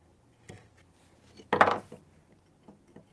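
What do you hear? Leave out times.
Bench chisel paring the walls of a wooden mortise pocket by hand: quiet, scattered slicing scrapes and clicks as the blade is set and pushed down.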